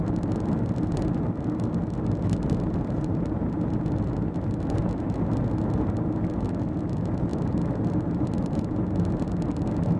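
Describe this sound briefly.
Steady engine and road noise of a car driving along, heard from inside the car as a low, even drone.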